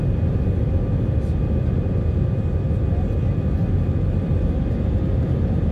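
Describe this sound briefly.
Steady noise inside the cabin of an Airbus A319 climbing after take-off: a loud low rumble from its wing-mounted turbofan engines, with a few steady whining tones above it.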